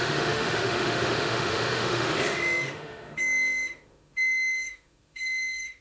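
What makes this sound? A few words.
kitchen appliance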